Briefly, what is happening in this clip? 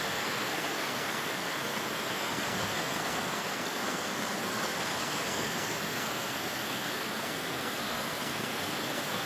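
Steady, loud rush of a rocky creek's waterfall and rapids, white water pouring over rock ledges, deafening up close.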